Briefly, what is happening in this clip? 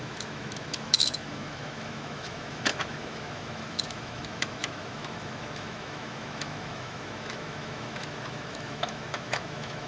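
Scattered small metallic clicks and clinks as a screwdriver undoes the cover screws of a Xerox WorkCentre 5755/5855 fuser module and the parts are handled.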